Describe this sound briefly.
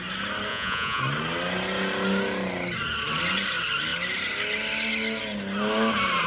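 A car engine revving hard.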